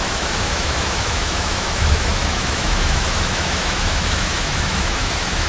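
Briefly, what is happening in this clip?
Thunderstorm: steady rain hiss with several rolls of low thunder rumbling through it.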